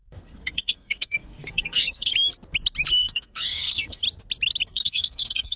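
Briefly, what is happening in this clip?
European goldfinch singing: phrases of fast, varied, high twittering and trills with short pauses between them.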